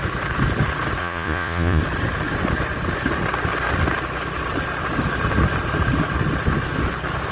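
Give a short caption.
Engine and road noise of a slowly moving vehicle, heard from on board, with wind rumbling on the microphone.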